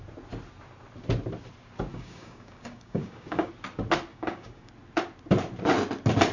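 Irregular knocks and thumps in a small room, about one a second, coming closer together near the end.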